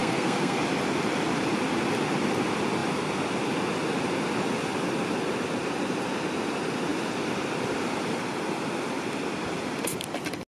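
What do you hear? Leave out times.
Steady rushing wash of ocean surf breaking on a shore.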